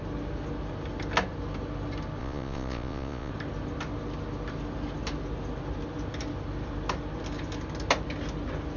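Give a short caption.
A small screwdriver prying at the plastic clips and inner panel of a microwave oven door, giving scattered sharp clicks and snaps at irregular intervals over a steady background hum.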